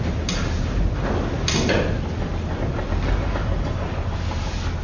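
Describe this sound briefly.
Three brief rustling scrapes as a detached aluminium ultralight wing is handled by its nylon webbing straps, over a steady low hum.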